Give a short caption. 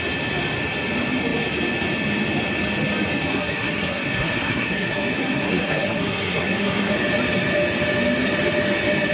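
Double-deck regional push-pull train pulling out past the platform: steady rumble of wheels on rail.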